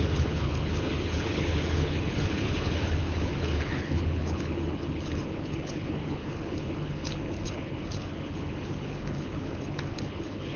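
Soft wet squishing and small sticky clicks of oiled hands pressing and rolling mashed-potato mixture around a boiled egg.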